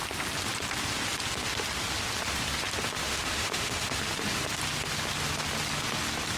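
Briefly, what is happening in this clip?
Steady rain falling, a constant hiss with many single drops landing close by as sharp ticks.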